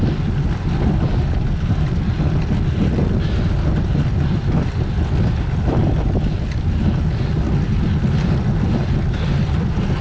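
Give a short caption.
Wind rumbling over the microphone of a camera mounted on a moving road bike, with a steady hum from tyres on asphalt. A few short clicks come through.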